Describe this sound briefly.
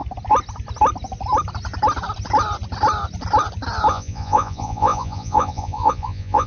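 White-breasted waterhen calls.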